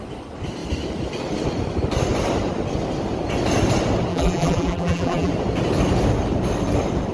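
An electric suburban train in JR East's orange-and-green Shonan livery runs past, growing louder from about one and a half seconds in. Its wheels give repeated clacks over the rails as the cars go by.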